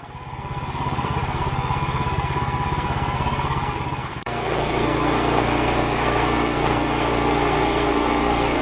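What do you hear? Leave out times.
Portable band sawmill's gas engine running under load as the band blade saws a board off a squared log.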